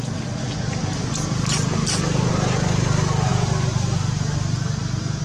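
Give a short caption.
Motor vehicle engine noise.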